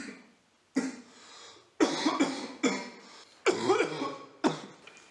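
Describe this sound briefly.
A man's coughing fit.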